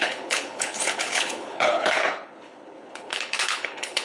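Pouch of dried Chinese herbal soup mix being handled and opened: its packaging crinkles and crackles in a quick string of sharp clicks, pauses, then crackles again near the end.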